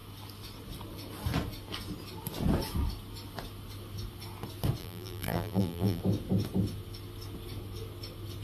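Soft scuffs, taps and rustles of a cat rolling and pawing on a fabric sofa, with a quick run of about six soft thumps a little past the middle. A faint steady low hum sits underneath.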